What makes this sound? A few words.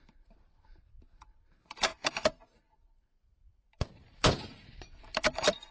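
rifle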